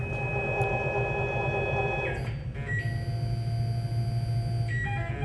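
Tormach 15L Slant-PRO CNC lathe's axis motors whining as the tool holder is jogged toward the part: a steady high whine that stops about two and a half seconds in, comes back at a different pitch and steps quickly through several pitches near the end, over a low steady hum.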